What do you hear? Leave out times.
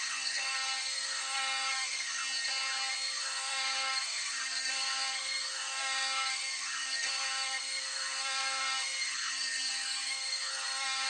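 CNC router spindle with a small end mill climb-milling a round hole in aluminium plate at 0.03 in depth of cut. A steady spindle whine sits under the hiss of an air-blast nozzle, and the cutting tone rises and falls over and over as the tool circles the hole.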